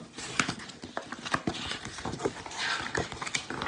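Paperback picture book being handled and turned over: quiet, irregular light clicks and paper rustles.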